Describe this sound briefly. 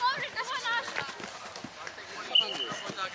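Players' voices calling across a ball game at some distance, with scattered thuds and footfalls.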